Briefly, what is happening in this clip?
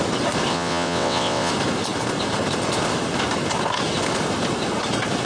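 Scattered light clicks and small metal taps of parts and tools being handled while an old gas-powered saw is put back together, over a faint steady hiss.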